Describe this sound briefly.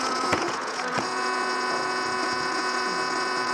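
Onboard sound of a Sakura D4 RC drift car: its electric motor and drivetrain whine at a steady pitch.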